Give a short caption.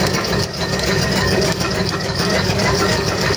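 Homemade Stirling engine running steadily and turning a car alternator by a belt, with a fast, even mechanical clatter. A light metallic knock is mixed in, which the builder puts down to metal-on-metal contact of the hot-side pistons rubbing inside their metal tubes.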